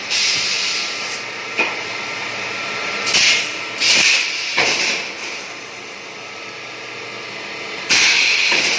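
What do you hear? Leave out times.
Pneumatic PET bottle blow-moulding machine cycling.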